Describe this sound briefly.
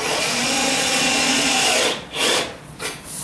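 Cordless drill/driver with a square-head bit driving screws through a storm door's frame into the door molding.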